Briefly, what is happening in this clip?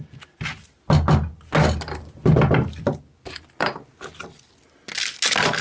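Repeated wooden thunks, in irregular clusters with short pauses, as a small XC75 carbon-steel neck knife chops into small blocks of wood on a workbench and splits them into pieces.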